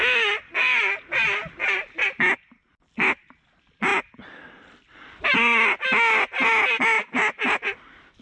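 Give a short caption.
Duck calls blown by hunters: repeated runs of loud quacks.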